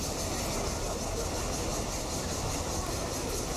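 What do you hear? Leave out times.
Tennis balls struck by racquets on an outdoor court.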